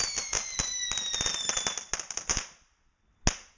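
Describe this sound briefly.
A ground fountain firework spraying sparks with a steady hiss and crackle.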